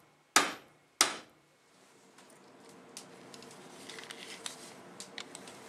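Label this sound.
gas torch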